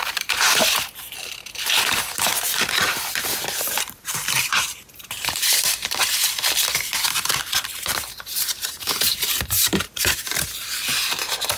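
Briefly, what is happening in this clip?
Paper rustling and sliding as scraps of decorative paper are handled and laid down, with small scissors snipping through paper.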